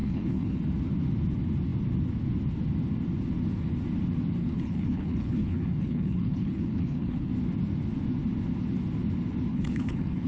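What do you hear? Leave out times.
Steady low rumble inside a jet airliner's cabin as it taxis, with the engines at low taxi power.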